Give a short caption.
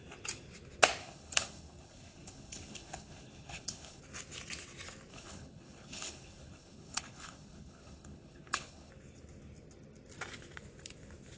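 Fingers and fingernails picking at and peeling the cellophane shrink-wrap off a small plastic eyeshadow palette: scattered crinkles and sharp little clicks.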